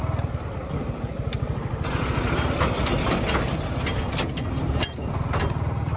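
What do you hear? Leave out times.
Motorcycle engine running as it is ridden.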